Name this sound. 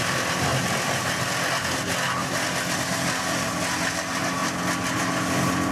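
woodchipper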